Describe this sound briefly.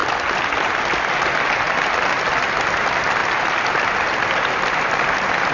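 Audience applauding.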